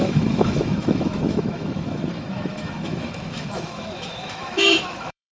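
Vehicle road noise while driving through a busy street, with one short vehicle horn toot about four and a half seconds in. The sound cuts off abruptly just before the end.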